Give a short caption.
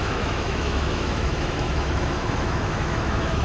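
Truck engine idling steadily, a low even hum.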